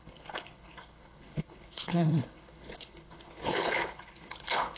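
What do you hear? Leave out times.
Close-miked mouth sounds of eating sauce-covered king crab: wet smacking, sucking and chewing in short loud bursts between small clicks.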